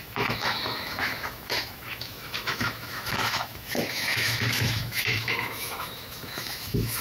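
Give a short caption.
A clear plastic thermometer case and a folded paper instruction leaflet being handled and opened. Scattered sharp clicks and taps of plastic mix with short paper rustles, quiet overall.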